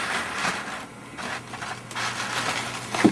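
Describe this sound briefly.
Paper rustling and crinkling as a cat shifts about and lies down on a sheet, in short patches.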